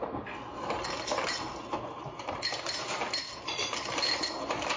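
Refrigerator door ice dispenser dropping ice cubes into a drinking glass, a loud run of clattering and clinking. It starts about a third of half a second in and stops just before the end.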